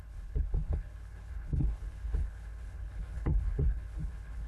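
Computer mouse and keyboard clicking: about a dozen short, irregular clicks over a faint low hum.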